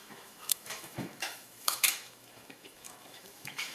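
Sharp clicks and crinkles from a stiff playing card being bent and handled: a handful in the first two seconds, fainter ones after.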